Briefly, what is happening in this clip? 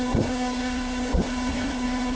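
Steady electrical mains hum picked up on the recording.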